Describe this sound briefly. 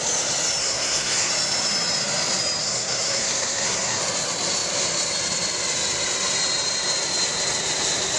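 Air Tractor crop duster's turboprop engine whining, its pitch falling slowly as the turbine winds down.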